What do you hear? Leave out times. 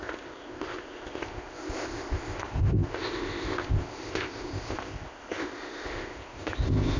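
Footsteps of a person walking on an asphalt road, faint ticks throughout.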